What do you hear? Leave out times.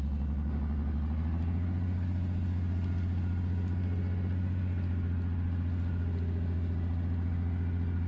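1962 Farmall 560 tractor's six-cylinder engine running steadily while pulling a moldboard plow through wheat stubble.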